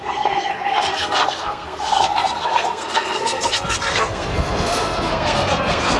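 Turbine engines of radio-controlled model jets flying overhead: a high whine over a rushing roar, its pitch sliding a little as the jets pass.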